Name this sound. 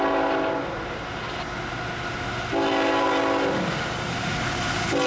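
train horn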